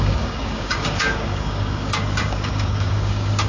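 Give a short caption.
Firewood crackling in a POMOLY Dweller Max 2.0 wood stove, with scattered sharp pops at uneven intervals.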